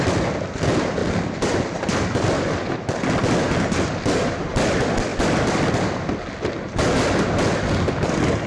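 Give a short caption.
Fireworks going off all around: a dense, unbroken crackle of many pops and bangs overlapping one another.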